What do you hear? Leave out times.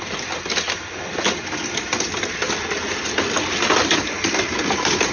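Small die-cast Tomica toy cars clicking and clattering against a plastic play-set ramp and track as they are handled and pushed along.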